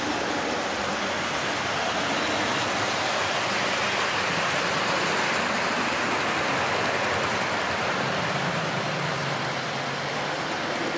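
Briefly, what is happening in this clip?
OO gauge model trains running on the layout's track.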